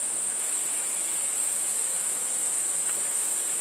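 Insects singing in a steady, unbroken high-pitched chorus.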